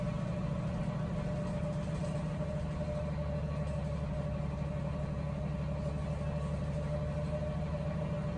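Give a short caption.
First bus 37997's engine running steadily while the bus is under way, heard from inside the passenger saloon: a constant low drone with a steady whine above it.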